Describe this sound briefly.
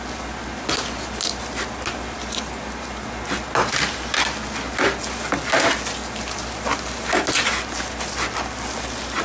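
Plastic tub, measuring cup and spoon knocking and clattering on a tabletop as they are handled, in scattered sharp clicks.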